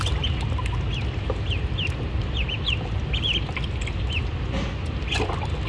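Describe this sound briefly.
Ducklings peeping.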